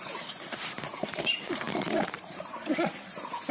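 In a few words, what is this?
pig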